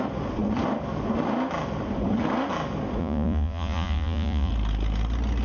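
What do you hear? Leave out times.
Holden 355 stroker V8 running on an engine test stand: the revs rise and fall a few times early on.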